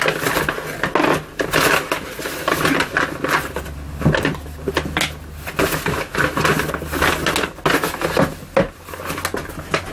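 Paper shopping bag rustling and crinkling as items are taken out of it, with a few sharp clicks and knocks among the rustle.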